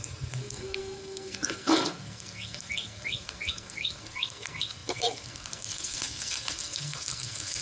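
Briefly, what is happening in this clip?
Sliced shallots, green chillies and curry leaves sizzling in hot oil in an aluminium kadai, with a metal ladle clicking and scraping against the pan.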